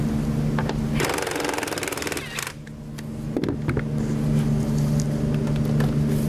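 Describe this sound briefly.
A steady low mechanical hum runs throughout.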